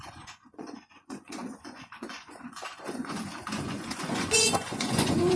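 Small Mitsubishi pickup climbing a rough stony track: its engine labours and its tyres crunch and knock over loose rocks, growing louder as it draws close. Near the end a short squeal is heard, followed by a brief rising-and-falling call.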